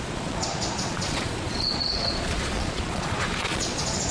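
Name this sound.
rooster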